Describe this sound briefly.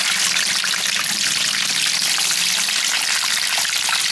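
Hot oil sizzling and bubbling steadily around skewers of peeled quail eggs deep-frying in a steel wok, with a dense, fine crackle.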